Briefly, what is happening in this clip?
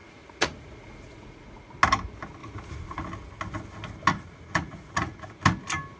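Irregular small clicks, taps and light metal knocks from disassembling a laserdisc player's power supply: ribbon cable connectors pulled from the board and screws backed out of the metal chassis with a screwdriver.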